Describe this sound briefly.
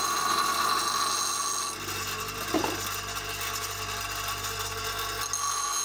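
Einhell bench grinder grinding a steel chain: a steady whine with a rasping grind.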